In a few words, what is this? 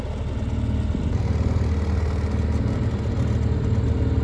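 sailboat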